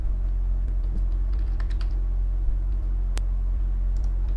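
Keystrokes on a computer keyboard, a few scattered clicks as a short word is typed, with one sharper click a little past three seconds in, over a steady low hum.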